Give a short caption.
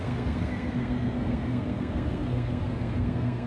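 Sydney double-deck electric suburban train at a station platform, giving a steady low hum over a rumble.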